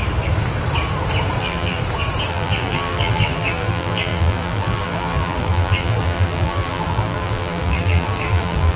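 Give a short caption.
Birds calling.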